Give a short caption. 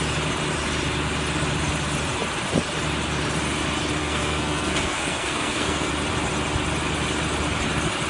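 Small AJ217 rice combine harvester running steadily as it cuts and threshes standing rice, its engine giving an even mechanical hum.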